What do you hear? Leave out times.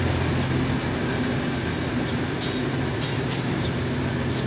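A steady low mechanical rumble with a hum in it, slowly fading, with a few light clicks over it.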